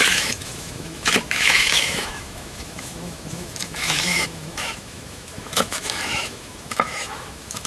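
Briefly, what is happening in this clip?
Hand cutting and scraping work.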